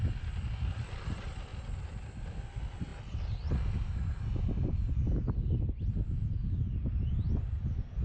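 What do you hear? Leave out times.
Brushless electric motor of a Team Associated Apex2 Hoonitruck RC car whining, its pitch rising and falling over and over as the throttle is worked. Heavy wind rumble on the microphone runs underneath.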